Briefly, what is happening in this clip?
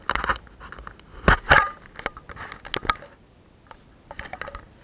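Close handling noise of a small action camera being gripped and moved: irregular knocks, clicks and rustling scrapes.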